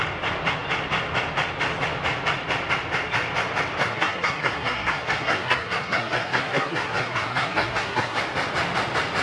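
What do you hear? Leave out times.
Reading & Northern steam locomotive working hard as it pulls out, its exhaust chuffing in a rapid, even rhythm over a steady steam hiss.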